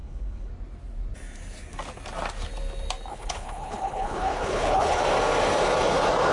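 Nail dust collector fan whooshing steadily after it is switched on, with a few handling clicks. About halfway through, an electric nail drill spins up with a rising whine and then runs at a loud, steady whir.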